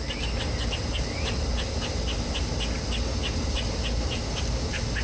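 Insect chirping in an even rhythm, about three to four short, high chirps a second, over a steady low rumble.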